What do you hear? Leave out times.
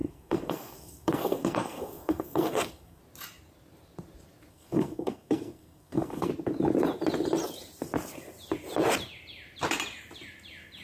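Hockey stick working pucks on a homemade shooting pad.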